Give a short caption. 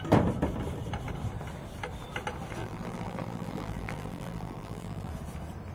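A metal cooking pot being scrubbed by hand: a rasping rub inside the pot.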